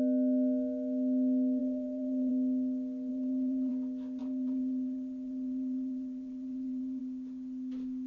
Fontaine Simon (Eure et Loir)
Église Notre Dame
17h- Tintement